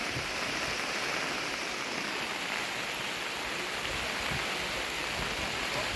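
Heavy rain falling steadily, an even hiss of downpour, with a few dull low bumps now and then.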